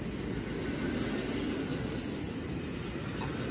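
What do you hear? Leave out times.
Freight train of container flat wagons rolling past: a steady, loud rumble of steel wheels on the rails with occasional clatter from the wagons.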